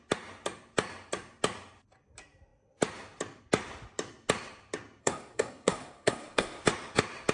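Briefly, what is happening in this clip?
A hammer strikes a steel punch held in the hub of a rusted flywheel rotor on an old Honda moped engine.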